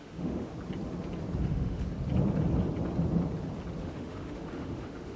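Steady rain falling, with a low rumble of thunder that builds about half a second in, is loudest around the middle and slowly fades.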